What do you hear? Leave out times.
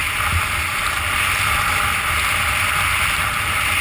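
Steady rushing of skis sliding and scraping on packed snow, mixed with wind on a GoPro, with scattered knocks from bumps in the run.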